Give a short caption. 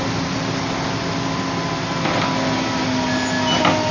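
Komatsu PC200LC hydraulic excavator's diesel engine and hydraulics running steadily under load, with a whine that drifts slightly in pitch, while the bucket works rubble.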